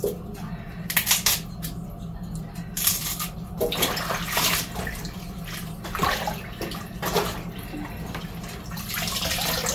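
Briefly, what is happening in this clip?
Shredded cabbage being rinsed by hand in a pot of water in a kitchen sink: scattered splashes and wet rustles.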